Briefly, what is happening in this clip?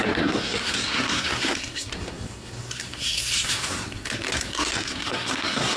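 Reformed gym chalk being crushed by hand, fingers squeezing dusty, powdery chalk chunks into a crunchy crumble. A dense run of crunches and crackles.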